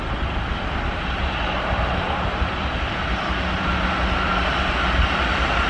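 Keihan 2200 series electric train approaching on the rails, its running noise growing steadily louder, with a steady whine coming in over the last few seconds.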